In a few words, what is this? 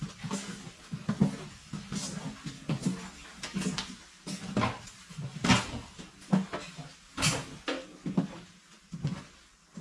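footsteps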